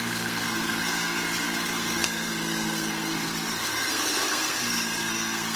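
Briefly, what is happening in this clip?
1958 Hoover Junior 1334 upright vacuum cleaner running steadily while pushed back and forth over carpet, a steady motor-and-fan hum whose pitch shifts slightly several times.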